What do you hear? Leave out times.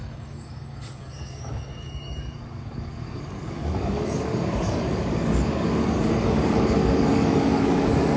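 Split-body Lodal side-loader garbage truck running steadily at raised idle to drive its hydraulic cart tippers and packer.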